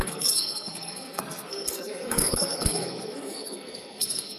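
Basketball shoes squeaking on a gym court: several short, high squeaks, mixed with a few dull thuds from footsteps and the ball.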